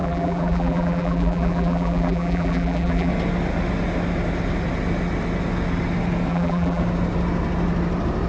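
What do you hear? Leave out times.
Schwing S 65 SX truck-mounted concrete pump running steadily.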